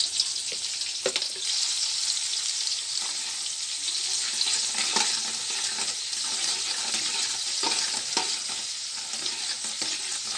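Sliced onions sizzling in hot oil and ghee in a large aluminium pot. A metal ladle stirs them, with a few short clicks where it scrapes and knocks the pot.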